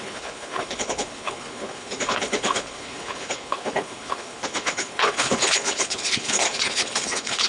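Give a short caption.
Folded paper origami modules rustling and ticking as they are pushed onto a ring of white paper modules: faint, irregular small clicks and scratches in clusters.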